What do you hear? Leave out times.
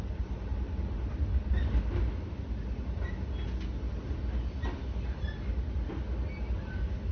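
Steady low rumble of a passenger train car running at speed, heard from inside the car: wheels on rail with a few light clicks and rattles.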